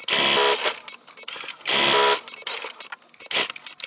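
Sewing machine running in two short bursts of about half a second each, stitching a seam through pieced quilt-block fabric.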